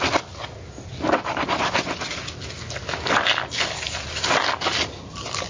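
Hands squeezing and kneading a water-soaked soap bar and a sponge in thick lather, giving irregular wet squelches with crackling foam, about once or twice a second.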